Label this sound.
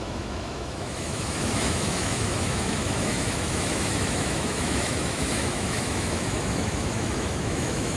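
rushing water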